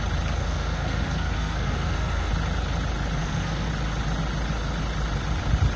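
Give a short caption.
A car engine idling steadily, with a low rumble.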